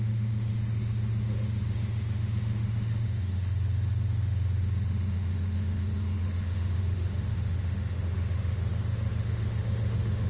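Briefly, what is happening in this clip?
CSX diesel-electric freight locomotives pulling out of the yard under power, their engines a loud, steady low drone.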